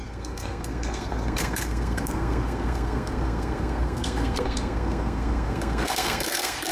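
Cordless ratchet running steadily on a socket and long extension, undoing the 13 mm nut on an alternator's battery terminal, with sharp metal clinks of the socket near the end.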